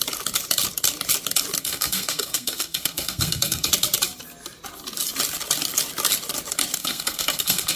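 Metal wire whisk beating a pecan pie filling of eggs, sugar, melted butter and corn syrup in a mixing bowl: rapid clicking and tapping of the wires against the bowl, with a short pause a little past halfway.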